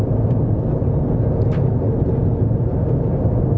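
Jet airliner cabin noise at cruise speed: a steady, loud, low rumble of engines and airflow, heard from inside the passenger cabin.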